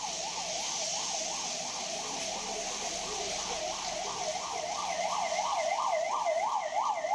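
Emergency vehicle siren in a fast up-and-down yelp, about three cycles a second, growing louder as it approaches, over the steady hiss of rain on a wet street. It cuts off suddenly just before the end.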